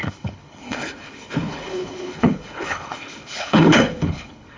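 Clattering and knocking as a plastic engine fuel tank is handled and turned over, a few scattered knocks with the loudest about four seconds in.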